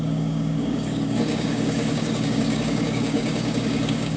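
Electric sewing machine running steadily, stitching a seam.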